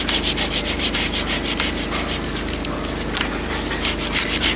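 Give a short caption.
A saw cutting through a peach tree branch during pruning.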